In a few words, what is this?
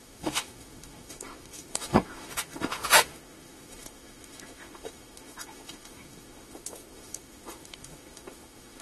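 wire handling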